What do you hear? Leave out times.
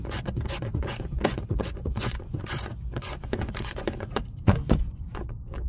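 Hand socket ratchet clicking as bolts are run in to secure a blower motor.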